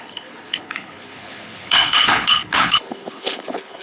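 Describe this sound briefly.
Hand carving tools working wood: sharp clicks and metallic clinks as the chisel bites and scrapes.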